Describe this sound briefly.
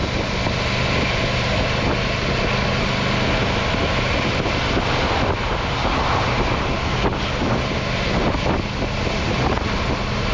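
Motorcycle engine running steadily as the bike rides along, with wind noise on the bike-mounted microphone; the engine note shifts a little in pitch now and then.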